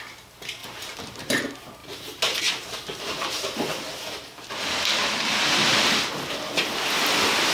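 Cardboard box and paper packing rustling, with a few knocks, as the box is unpacked. In the second half comes a long steady scrape as the heavy plastic carrying case slides out across the cardboard.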